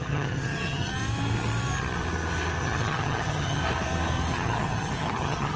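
Radio-control helicopter flying hard 3D manoeuvres, its motor and rotor whine sweeping up and down in pitch as it throws the blades through fast changes.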